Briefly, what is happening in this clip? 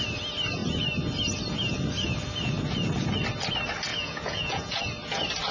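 Metal clicks and knocks as a camper's hinged rear door and a slide-out steel tray are handled.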